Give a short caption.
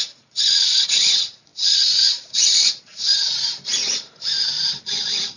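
BETU 70 kg brushless servo whining through its gears in quick back-and-forth sweeps, about eleven short bursts with brief pauses between. It is lifting and lowering a one-gallon water jug of about 8.5 lb, a load it handles without trouble.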